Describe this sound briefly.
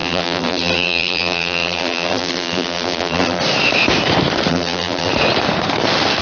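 Fireworks going off nonstop.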